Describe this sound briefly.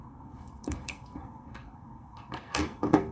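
Sheet of card and a steel ruler being handled on a tabletop.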